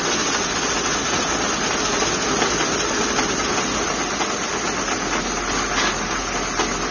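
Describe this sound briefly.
Tractor-drawn trailer loaded with sunflower seeds being hauled slowly, the engine running steadily under a constant high hiss and rattle.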